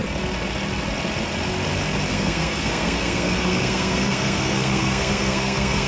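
A treadmill's motor and belt running steadily at 6 km/h, with the electric motors and plastic tracks of a Lego Technic 42131 Cat D11 bulldozer driving against the belt: a steady mechanical hum that grows slightly louder toward the end.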